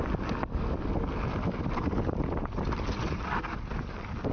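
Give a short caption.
Wind buffeting the microphone over the steady rolling of mountain bike tyres on loose gravel and stone, with frequent small knocks and rattles from the bike over the rough surface.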